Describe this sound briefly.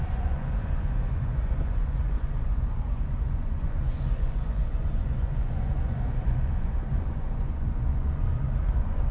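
Steady low drone of a car driving at highway speed, engine and tyre noise together, with passing traffic swelling up and fading several times.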